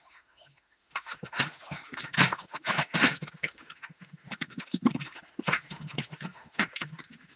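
Hands rubbing and kneading turmeric powder into raw skinned rabbit meat on a metal plate: irregular wet squelches and slaps, starting about half a second in.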